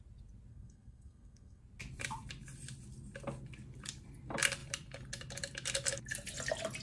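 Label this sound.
pouring and stirring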